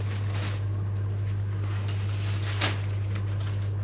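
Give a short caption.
Steady low hum of room noise.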